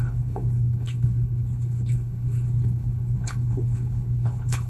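Someone eating a soft cream-filled roll cake: faint, scattered mouth clicks and smacks over a steady low hum.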